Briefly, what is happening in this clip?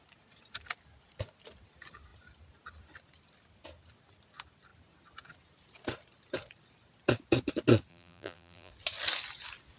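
Teeth gnawing and scraping at a tree's bark: scattered faint clicks and crunches.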